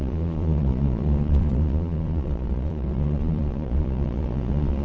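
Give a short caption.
Steady low drone of a car's engine and tyres on the road, heard from inside the cabin while driving.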